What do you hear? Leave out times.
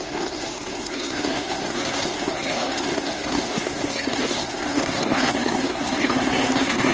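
Crawler bulldozer's diesel engine running steadily as the dozer pushes a pile of earth with its blade.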